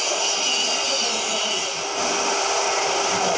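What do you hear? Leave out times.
CNC oxy-fuel cutting torch hissing steadily as it burns through steel plate, cutting out a flange.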